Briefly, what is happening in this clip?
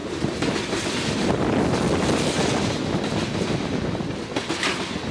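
Tank cars of a CN crude oil train rolling past at speed: a steady rumble of steel wheels on rail, with a repeated clickety-clack as the wheel sets pass.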